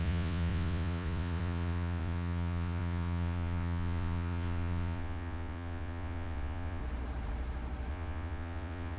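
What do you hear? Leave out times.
Wood-Mizer LT15 Wide band sawmill running at a steady engine speed.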